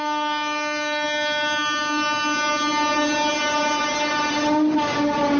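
Indian Railways locomotive horn sounding one long, steady blast that starts a moment in and holds; about four and a half seconds in, the noise of the moving train rises under it.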